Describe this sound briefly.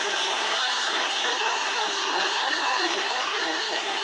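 Amplified experimental noise played live: a dense, loud wall of harsh hiss and grind.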